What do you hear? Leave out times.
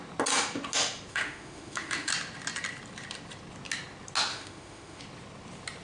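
Plastic Lego pieces clicking and clattering as they are handled and pressed together on a wooden table: scattered sharp clicks.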